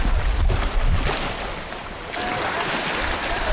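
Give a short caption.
Wind buffeting the microphone outdoors, a low rumble that swells and eases, with a few scattered knocks.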